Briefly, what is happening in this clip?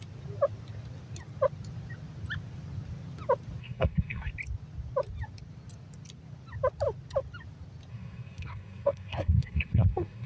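Female grey francolin giving soft, short clucks and chirps, scattered irregularly throughout. A few low thumps.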